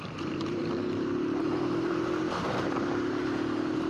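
Motorcycle engine under acceleration: a steady, strong engine note that comes in about half a second in, eases off briefly around two and a half seconds in, then pulls again.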